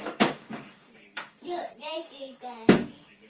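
A young child's voice in the background, with a few sharp clicks and knocks, the loudest about three seconds in.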